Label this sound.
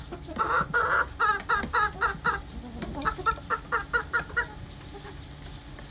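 chicken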